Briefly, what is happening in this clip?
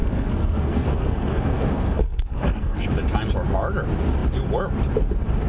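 Car driving at road speed, heard from inside the cabin: a steady low rumble of tyre, road and engine noise.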